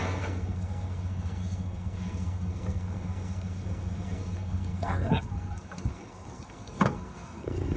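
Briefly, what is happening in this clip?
A vehicle engine idling steadily.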